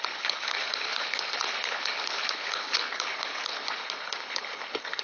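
Audience applauding, with one nearby pair of hands clapping sharply and evenly at about four to five claps a second above the rest; the applause dies away near the end.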